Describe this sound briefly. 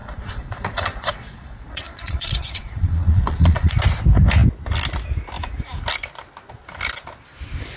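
Small clicks and knocks of hands and a tool on the plastic air filter box of a car engine bay as it is refitted and screwed down.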